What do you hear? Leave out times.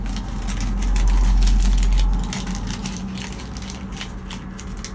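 Kitchen paper being torn and crumpled in the hands: a long spell of rustling and crinkling, with a few sharp clicks along the way.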